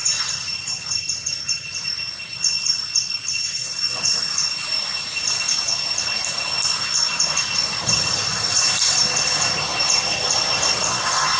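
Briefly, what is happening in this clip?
Insects buzzing steadily at two high pitches, with a fast run of short ticking chirps over the top.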